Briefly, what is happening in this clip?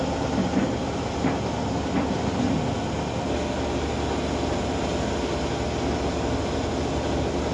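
Electric belt-driven flour mill (chakki) running steadily, its motor turning the grinder through a V-belt with a continuous grinding drone and hum.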